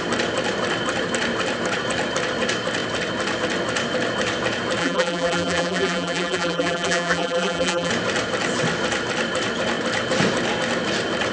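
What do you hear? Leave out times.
Homemade Stirling engine running steadily, working a shaker-flashlight magnet-and-coil generator; its moving parts make an even, rapid mechanical clatter.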